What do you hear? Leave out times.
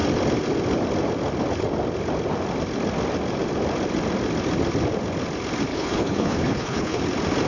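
Ford 8730 Powershift tractor's six-cylinder diesel engine running steadily under load while pulling a reversible plough through the ground.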